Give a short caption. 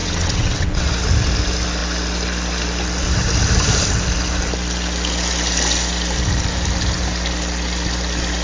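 Shallow running water trickling over stones and gravel: a steady watery hiss, with a few soft low bumps now and then.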